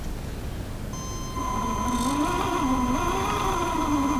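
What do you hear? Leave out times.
Electric drive motor and gearbox of a Tamiya Toyota Tundra RC truck whining, picked up by a camera mounted on the truck.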